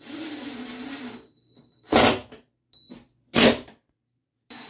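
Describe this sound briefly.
Metal drawer slides and wooden parts of a homemade router duplicator being fitted and worked by hand: a string of sharp clacks and knocks.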